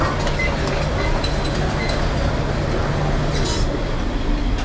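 Restaurant kitchen during service: a steady low drone of the extraction fans, with scattered light clinks of metal utensils and pans.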